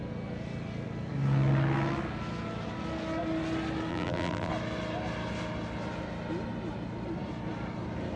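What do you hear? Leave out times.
JR radio-controlled F3C aerobatic helicopter flying overhead: a steady engine-and-rotor tone whose pitch shifts as it manoeuvres.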